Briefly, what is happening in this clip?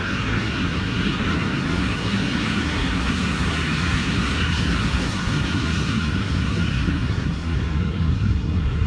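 Airbus A330 with Rolls-Royce Trent 700 turbofans on its take-off roll.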